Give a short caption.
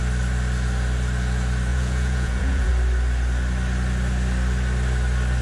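Two sharp knocks.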